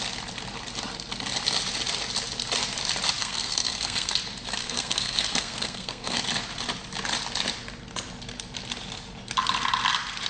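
Plastic bag of chocolate chips crinkling as it is opened and handled, a dense run of small crackles and clicks. Near the end the chips are poured out, rattling into a small bowl.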